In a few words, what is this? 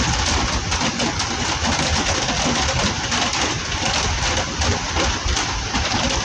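rain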